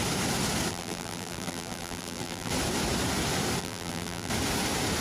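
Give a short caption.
Narrow waterfall pouring over a rock ledge into a pool, a steady rush of falling and splashing water.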